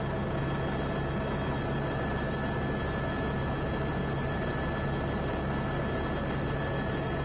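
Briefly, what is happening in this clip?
Helicopter cabin noise in flight: the engine and rotors make a loud, steady drone with a constant low hum and a few steady higher tones over it, unchanged throughout.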